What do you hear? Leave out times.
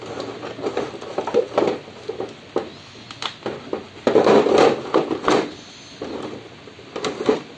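Hands handling a vinyl toy figure in its packaging: irregular rustling, scraping and light knocks of the figure against a clear plastic tray and cardboard.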